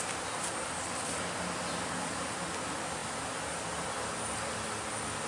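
Honey bees buzzing steadily in the air around a hive, an even, unbroken hum of many bees flying at once.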